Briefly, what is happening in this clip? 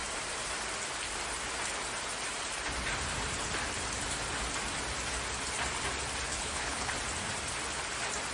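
Steady rain falling on open water: an even hiss with faint ticks of single drops.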